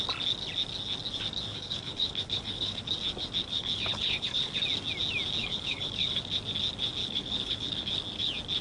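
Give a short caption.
Frogs chorusing in a steady high trill.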